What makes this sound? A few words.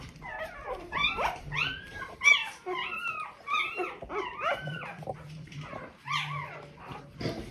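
puppy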